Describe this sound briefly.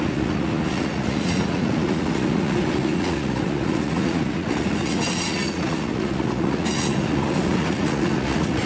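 Freight cars of a long, slow-moving freight train rolling past: a steady rumble with the wheels clicking over the rails, and a few brief high wheel squeals in the later part.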